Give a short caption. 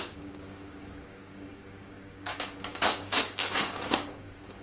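Things being handled on a kitchen counter.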